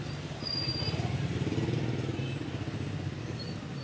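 Motorcycle engines running at low speed, with a rapid, even pulsing that grows louder for about two seconds from half a second in, as if a bike passes close.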